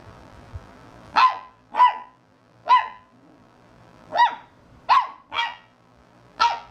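Shih Tzu puppy barking at a vacuum cleaner that is not running: seven short, high-pitched barks at uneven intervals, the first about one and a half seconds in.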